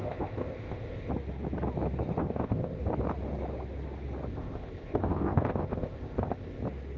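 A motor yacht's engine drones steadily underway, while wind buffets the microphone in irregular gusts, strongest about four and a half seconds in.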